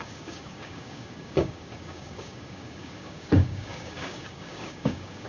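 Three soft, dull thuds of balls of bread dough being set down on a flour-dusted cloth, the second the loudest.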